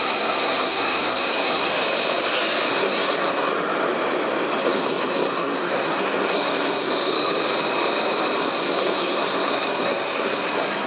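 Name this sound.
tram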